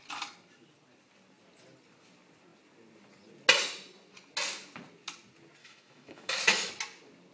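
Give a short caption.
Sharp metallic cracks from 10 m air rifles on an indoor running target range, about six at irregular intervals, each ringing briefly in the hall.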